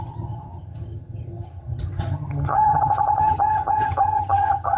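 Zebra dove (local perkutut) singing a quick run of about nine short coos, about four a second, starting a little over halfway through.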